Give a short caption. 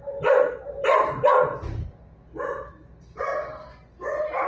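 A dog barking over and over in short, uneven volleys.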